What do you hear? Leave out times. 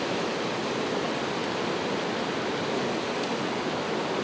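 Steady rushing water noise.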